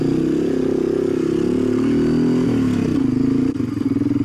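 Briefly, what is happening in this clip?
Honda ATV engine running steadily under way over a rocky trail, heard loud and close from the rider's seat.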